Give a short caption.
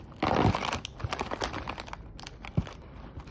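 Plastic-wrapped cookies and their cardboard box being handled and unpacked into a clear plastic tray.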